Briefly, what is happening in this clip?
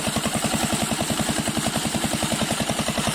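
Single-cylinder stationary diesel engine running steadily under load as it drives a centrifugal irrigation pump, its rapid, even firing knocks going on without a break. Water gushes from the pump's discharge pipe under the engine sound.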